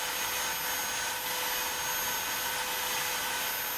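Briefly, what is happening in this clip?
BobsCNC E3 desktop CNC router's spindle running at high speed as the bit carves stars into a wood panel. It is a steady, high whine made of several tones, and the pitch dips slightly now and then as the load on the bit changes.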